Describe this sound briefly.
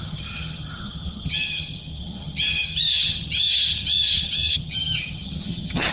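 Birds calling over a steady, high drone of insects.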